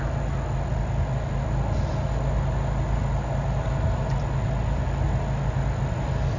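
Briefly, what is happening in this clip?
Steady low outdoor rumble with a faint constant high-pitched whine, and no distinct events.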